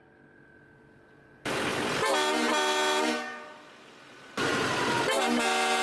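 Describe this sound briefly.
Kleinn train horn kit on a truck, run from an onboard air system, sounding three loud blasts of a multi-tone chord.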